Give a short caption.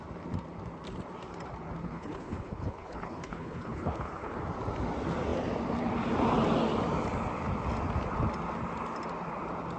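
Wind buffeting the microphone while riding an e-bike along a road.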